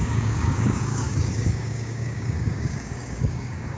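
A car going by on the street: its tyre and engine noise swells about half a second in and fades away, over a low rumble of wind on the microphone.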